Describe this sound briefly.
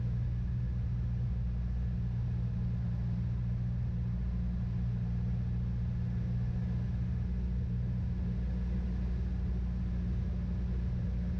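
Beechcraft Musketeer's piston engine and propeller droning steadily, heard inside the cabin in flight.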